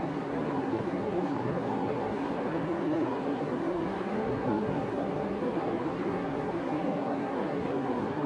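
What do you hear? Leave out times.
A steady, unchanging hum with a hiss over it, like a running machine.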